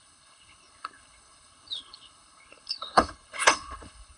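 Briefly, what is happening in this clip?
A few sharp knocks as a pallet-wood board is handled and set against a mitre saw.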